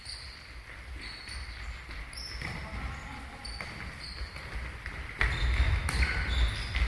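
Sports shoes squeaking again and again on a sports hall floor during a futsal game, with thuds of the ball and running footsteps echoing in the large hall; the play gets louder about five seconds in.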